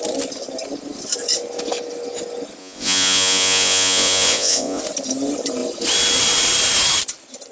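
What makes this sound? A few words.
power drill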